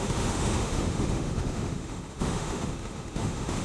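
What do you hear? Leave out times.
Motorcycle riding at highway speed: a loud, gusting rush of wind buffeting the bike-mounted microphone over the engine running.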